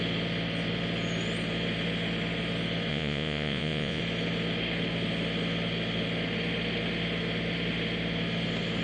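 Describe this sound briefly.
John Deere 3032E compact tractor's three-cylinder diesel engine running at a steady speed.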